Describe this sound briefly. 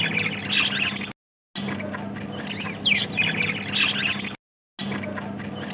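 A flock of budgerigars chirping and chattering, with quick squawks and warbles over a steady low hum.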